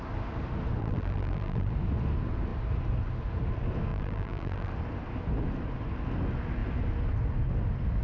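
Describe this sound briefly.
Wind rushing over a helmet or bike-mounted action camera on a moving bicycle, a steady heavy rumble with a faint steady hum underneath.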